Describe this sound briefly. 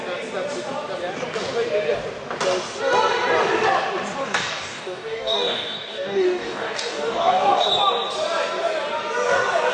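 Indoor hockey being played in a sports hall: sharp knocks of sticks on the ball and the ball striking hard surfaces, echoing, with players' shouts.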